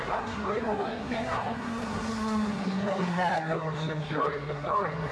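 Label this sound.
race car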